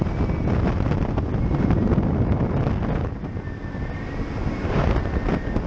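Wind rushing and buffeting on a helmet-camera microphone in the open seat of a flexwing microlight trike in flight, rising and falling unevenly, over the drone of the trike's Suzuki 1.3-litre four-cylinder engine.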